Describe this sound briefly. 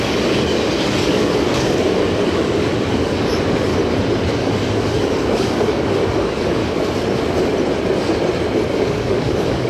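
KiwiRail DX-class diesel-electric locomotives passing close by, their engines running low with a steady high whine over them.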